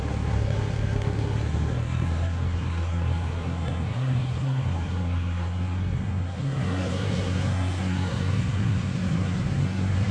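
Ventrac 4500Z compact tractor's diesel engine running steadily as the machine drives; the engine note shifts about two-thirds of the way through.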